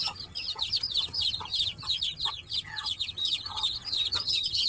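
Many young chicks peeping nonstop, a rapid overlapping stream of short, high, falling peeps, with a mother hen clucking a few times underneath.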